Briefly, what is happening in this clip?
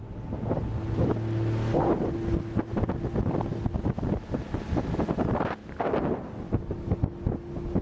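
Outboard motor on a small aluminium boat running under way at speed, a steady drone with heavy wind buffeting on the microphone.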